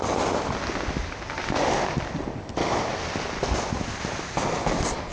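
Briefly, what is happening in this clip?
Fireworks going off.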